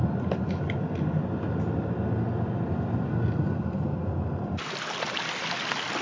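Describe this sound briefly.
Low, steady rumble of a car driving, heard from inside the cabin.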